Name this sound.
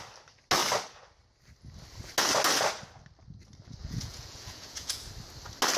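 gunshot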